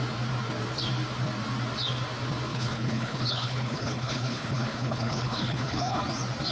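A vehicle engine idling with a steady low hum, while a bird gives short, high, downward chirps about once a second, coming quicker in the second half.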